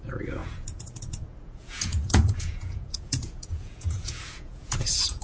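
Computer keyboard typing: irregular keystrokes in small runs, with one louder key strike about two and a half seconds in.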